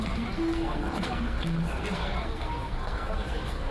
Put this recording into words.
In the temples square, Community residents festivals, Vendors, Children are performing, Binaural recordings, Sony PCM D100+ Soundman OKM II